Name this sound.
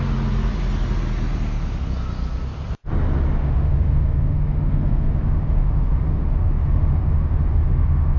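vehicle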